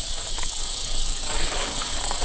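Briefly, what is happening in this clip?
Insects droning in a steady high hiss, with scattered small clicks and rustles.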